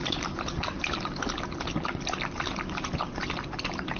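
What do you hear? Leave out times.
Samoyed lapping liquid from a glass with its tongue.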